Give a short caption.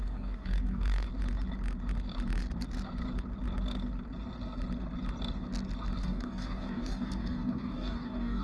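Bicycle riding noise: a steady, loud low rumble with frequent small clicks and rattles from the bike as it rolls along.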